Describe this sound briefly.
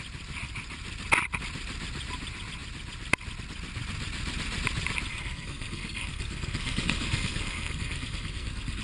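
Handling noise from a small action camera being jostled and tumbled about: irregular knocks, scrapes and rubbing against its housing, going on throughout.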